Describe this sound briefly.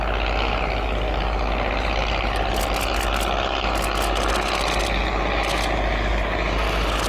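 Taylorcraft Auster Mk5 light aircraft on final approach to land, its single piston engine and propeller running steadily and growing a little louder as it comes closer.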